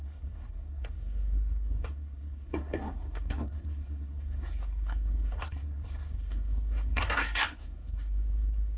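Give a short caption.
Scattered clicks, knocks and clatters of plastic and metal parts being handled as the top cover is worked off a lawnmower engine.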